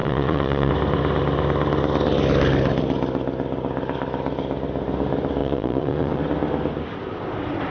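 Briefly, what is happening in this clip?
Scania R580's 16.4-litre V8 diesel with open exhaust pipes running under power as the truck drives past, a deep pulsing exhaust note that grows louder as it comes closer.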